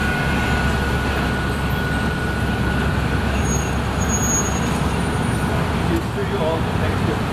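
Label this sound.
traffic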